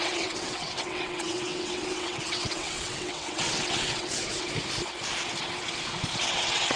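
Shop vacuum running for dust extraction, a steady hum with hiss, while a hose-connected sanding block scrubs sandpaper back and forth over cured epoxy, scratching louder and softer with the strokes.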